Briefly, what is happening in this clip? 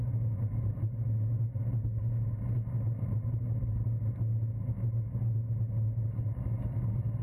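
Loud steady low rumble of wind and road vibration on a handlebar-mounted GoPro Hero 2 on a bicycle riding over wet pavement.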